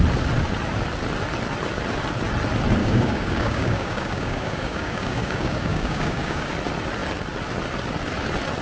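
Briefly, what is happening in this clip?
Heavy rain falling steadily on a tent.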